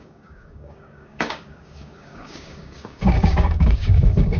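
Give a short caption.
Workshop handling noise of bicycle parts.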